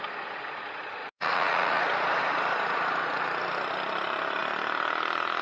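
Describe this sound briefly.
Road traffic heard from inside a car waiting at a light.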